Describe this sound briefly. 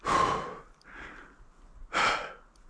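A person breathing hard from exertion.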